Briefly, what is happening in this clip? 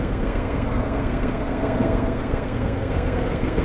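Cruiser motorcycle engine running steadily at road speed, heard from the rider's seat, with its note shifting slightly a couple of times.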